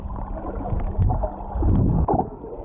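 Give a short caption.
Muffled underwater sound of a camera held below the sea surface while snorkelling: irregular sloshing and gurgling of water around the housing.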